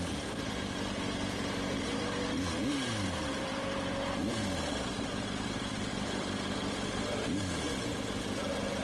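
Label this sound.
motorcycle engine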